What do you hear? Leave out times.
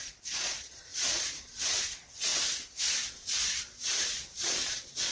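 Short hand broom sweeping an earthen floor.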